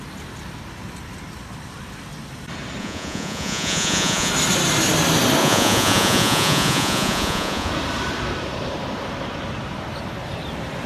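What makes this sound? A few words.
road traffic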